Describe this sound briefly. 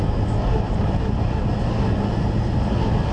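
Honda Pioneer 500 side-by-side's single-cylinder engine running steadily at cruising speed, with wind and road noise.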